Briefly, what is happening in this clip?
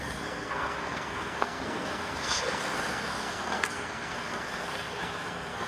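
Steady background noise of an indoor ice rink: a continuous hiss and rumble with a faint steady hum underneath.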